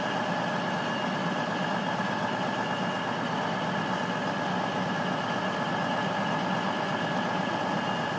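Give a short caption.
CrossCountry Voyager diesel multiple unit's underfloor diesel engines idling with a steady whine.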